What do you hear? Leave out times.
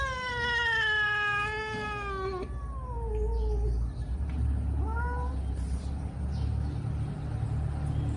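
Hungry tabby cats meowing for food.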